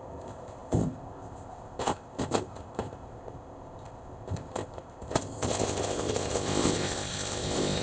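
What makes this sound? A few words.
drill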